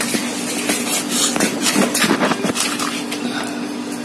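A cleaver cutting around the soft rim of a softshell turtle's shell, a quick run of short scraping cuts and light knocks against the wet surface beneath.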